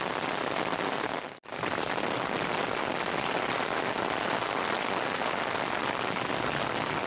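Heavy rain pouring onto a flooded street, drops splashing into standing water in a dense, steady hiss. It drops out for an instant about one and a half seconds in and cuts off suddenly near the end.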